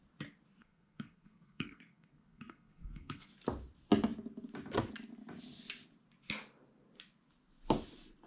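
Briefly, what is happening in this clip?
Scattered clicks, taps and light knocks of a small brass alcohol stove and its parts being handled on a table.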